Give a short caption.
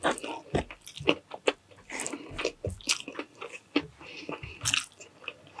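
A person chewing and biting food close to the microphone, with many short crunchy bites.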